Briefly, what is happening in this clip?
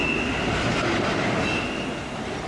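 Double-stack intermodal freight cars rolling away around a curve.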